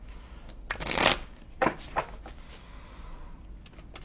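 A deck of tarot cards shuffled by hand. A loud rush of cards about a second in, then a few short, sharp card snaps and a softer rustle.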